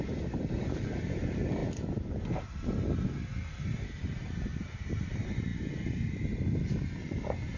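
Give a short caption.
Ford F-150 Lightning electric pickup crawling along an off-road dirt trail with low, steady tyre and cabin noise.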